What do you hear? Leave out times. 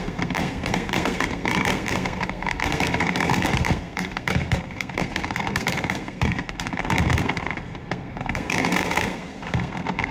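Fireworks going off in quick succession, a dense, continuous stream of cracks and bangs, heard from inside a car.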